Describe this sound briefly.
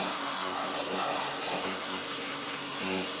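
Steady drone of a distant aircraft engine over an even background hiss, starting abruptly and holding level throughout.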